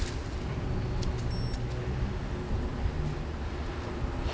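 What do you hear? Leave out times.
Wind rushing over the microphone of a bicycle camera while riding, with steady street traffic noise underneath and a few short clicks.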